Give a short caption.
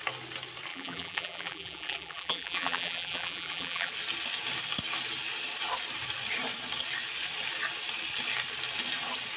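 Boiled potatoes frying in oil in a metal kadhai, sizzling steadily, with a metal spatula scraping and clinking against the pan now and then as they are stirred.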